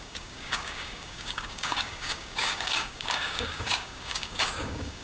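A sharp click right at the start, then faint, scattered small clicks and rustles of a cable, a modular plug and hand tools being handled on a tabletop.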